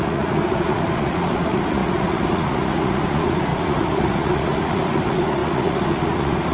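JCB backhoe loader's diesel engine running steadily.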